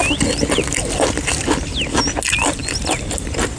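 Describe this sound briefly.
A person chewing close to the microphone, eating rice noodles in green curry with fresh vegetables, with many crisp crunches and wet mouth clicks at an uneven pace.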